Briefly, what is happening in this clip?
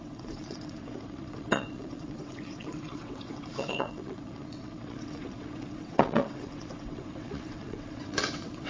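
Cut-crystal glassware clinking: a tumbler set down and a crystal decanter knocking against it as whisky is poured in.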